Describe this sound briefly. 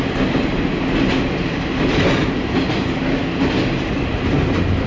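Diesel railcar running along the track, heard from inside the car: a steady engine drone with the wheels clicking over rail joints.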